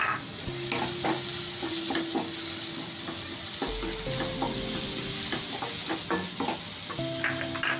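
Sliced onions, tomato and fresh curry leaves sizzling steadily in hot oil in a non-stick wok over a high flame. A wooden spatula stirs and scrapes them, making irregular clicks and knocks against the pan.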